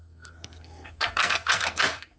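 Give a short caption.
Metal trailer door lock being fitted: scattered clicks, knocks and scrapes of the lock parts against the door.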